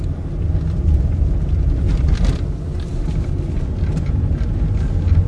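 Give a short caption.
Car driving, heard from inside the cabin: a steady low road-and-engine rumble with scattered small rattles and clicks.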